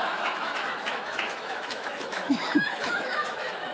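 Audience laughing after a stand-up punchline, loudest at the start and slowly dying down, with a few single voices standing out near the middle.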